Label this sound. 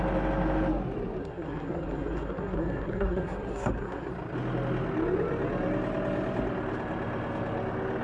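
tractor engine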